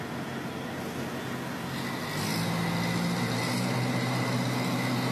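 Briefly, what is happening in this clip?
Diesel engine of a hydraulic construction machine running steadily, heard from inside its cab.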